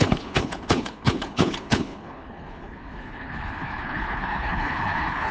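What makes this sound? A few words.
shotgun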